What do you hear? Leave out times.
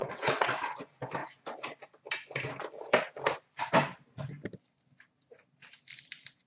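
Foil wrappers of Upper Deck Series 2 hockey card packs crinkling and tearing open, with cards handled, in irregular bursts of rustling.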